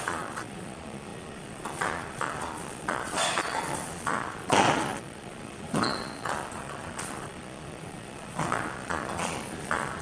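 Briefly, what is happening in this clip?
Table tennis rally: a celluloid ball clicking sharply off Butterfly Super ZLC carbon blades and the tabletop, in quick runs of strokes. There are a few brief high squeaks among the hits.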